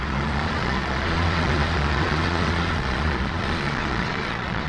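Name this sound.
bus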